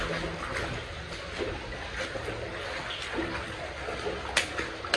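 Steady trickle of running water, with two sharp knocks near the end.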